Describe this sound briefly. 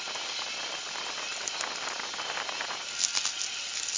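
Sauce-coated instant noodles being stirred and mixed in a bowl.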